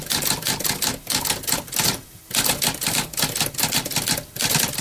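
Typewriter keys striking in a rapid run of sharp clacks, with a brief pause about two seconds in, stopping suddenly near the end.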